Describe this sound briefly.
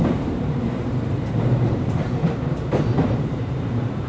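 Tobu 8000 series electric train running at speed, heard from inside motor car MoHa 8270: a steady rumble of wheels and running gear with irregular clacks as the wheels cross rail joints.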